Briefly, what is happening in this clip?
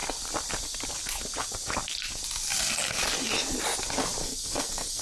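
A person chewing steamed dumplings close to the microphone: a steady run of wet mouth clicks and smacks.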